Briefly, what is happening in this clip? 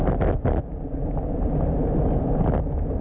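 Steady rumble of wind and road noise while riding a Segway Ninebot Max G30LP electric scooter, with scattered short knocks and rattles throughout.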